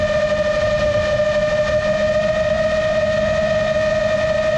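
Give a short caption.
Motors and propellers of a GepRC MOZ-7 seven-inch long-range FPV drone running at steady cruise throttle: a constant whine holding one pitch with its overtones, over a low rumble of wind on the onboard GoPro's microphone.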